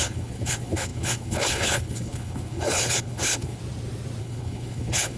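Felt-tip marker writing on paper: faint, quick scratchy strokes in several short bursts, with brief pauses between them.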